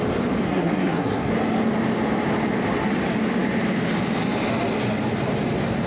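Electric trains running side by side at speed, heard from the open doorway of a suburban local: a steady rumble of wheels on rail and rushing air, with a steady low hum under it, as an electric locomotive hauling an express passes on the next track.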